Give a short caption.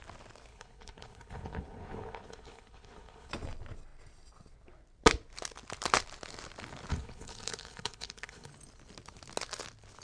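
Hard blocks of Xtraining gym chalk crushed and crumbled by hand: continuous gritty crunching and crackling as the chalk breaks into powder, with a few sharp snaps as harder pieces break.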